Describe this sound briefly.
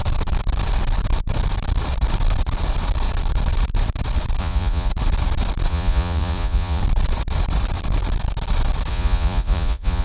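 Loud, steady wind rush on the camera microphone at highway speed, mixed with a Honda CB750's inline-four engine running at a steady cruise.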